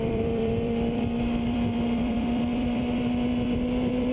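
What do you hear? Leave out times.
Kawasaki Ninja 636 sportbike's inline-four engine running under way at steady revs.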